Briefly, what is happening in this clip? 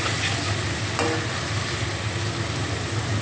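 Goat-meat curry frying in an iron karahi, a steady sizzle as it is stirred and turned with a metal spatula. The spatula clicks against the pan now and then.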